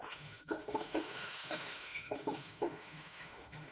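Mutton and fried onions sizzling in hot oil in a pot while being stirred with a wooden spoon, with a handful of short scrapes and knocks of the spoon against the pot. The hiss swells about a second in and eases off near the end.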